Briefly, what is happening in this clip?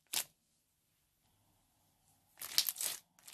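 Thick fluffy slime full of small red beads being stretched, pressed and squeezed by hand, giving irregular sticky clicks, pops and crinkly crunches.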